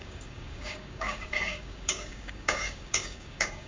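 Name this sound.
ladle and pan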